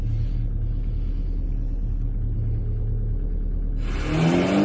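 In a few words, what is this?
car engine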